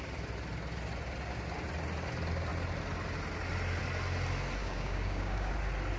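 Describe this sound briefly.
Heavy truck engine running.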